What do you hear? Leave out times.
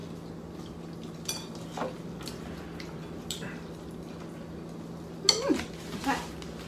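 Chopsticks and soup spoons clinking and scraping against ceramic noodle bowls during a meal, with scattered short eating noises.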